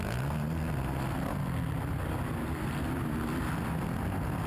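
Motocross bike engines revving up and down as they race round the dirt track, loud throughout, with pitch glides as the riders open and close the throttle.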